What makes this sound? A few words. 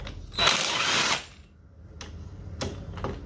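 power driver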